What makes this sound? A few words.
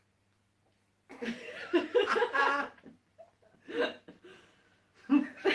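laughter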